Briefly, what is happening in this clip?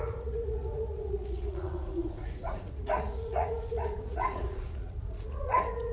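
A dog howling: long drawn-out howls that sag slowly in pitch.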